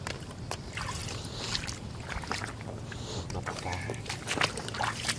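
Eggs being lifted out of a shallow puddle by hand: small splashes of water and a run of light clicks and knocks, over a low steady rumble.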